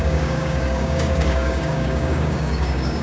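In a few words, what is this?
drone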